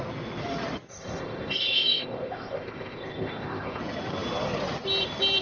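Vehicle horn beeping: one beep about one and a half seconds in, then two short beeps in quick succession near the end, over street noise and voices.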